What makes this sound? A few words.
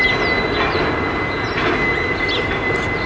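freight train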